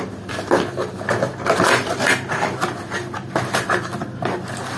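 A small cardboard box being opened by hand: flaps pulled and scraping, with irregular sharp clicks and rustles, loudest about two seconds in.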